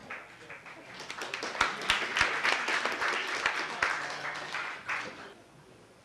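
Audience applauding, the clapping swelling over the first couple of seconds and dying away about five and a half seconds in.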